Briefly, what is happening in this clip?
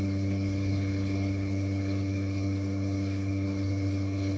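Steady low hum of a milking machine's vacuum pump.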